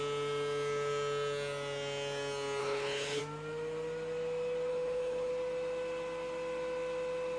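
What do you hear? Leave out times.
Benchtop thickness planer running with a loud, steady high whine while planing boards to final thickness.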